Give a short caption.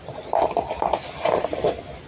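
A red fox eating at close range.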